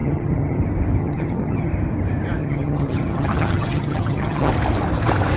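Water sloshing and splashing as a wet carp weigh sling is worked in the shallows and lifted out, streaming water. The splashing starts about two and a half seconds in and grows busier toward the end.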